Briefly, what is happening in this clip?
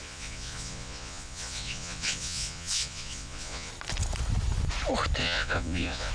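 Slush and water sloshing and crackling in an ice-fishing hole as a small pike is let go back into it, with a few sharp clicks of ice; a man's voice hums low and quietly.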